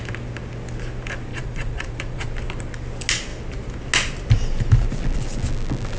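Plastic clips of a Lenovo ThinkBook 14+ laptop's bottom panel snapping into place as the panel is pressed down by hand: faint light ticks, then two sharp clicks about three and a half seconds in, followed by a few soft, dull knocks of hands pressing on the panel.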